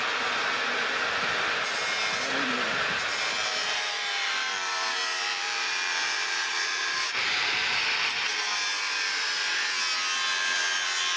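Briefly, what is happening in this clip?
Hand sawing into a plastic toy-car wheel: a steady, continuous rasping of a saw blade against the plastic, with a wavering squeal in it.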